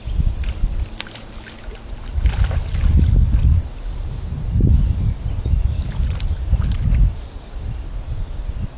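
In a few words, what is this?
wind and water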